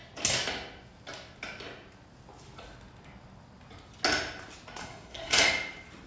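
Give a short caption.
Metal motorcycle rear stands clanking and scraping against a concrete floor as they are set under the rear of a motorcycle to lift the back wheel. There are about five separate short scrapes and clanks with pauses between them.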